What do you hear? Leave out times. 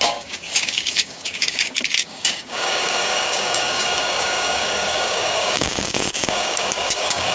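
Metalworking at a bench vise: sharp clinks and knocks of small steel parts, between stretches of a steady machine whine.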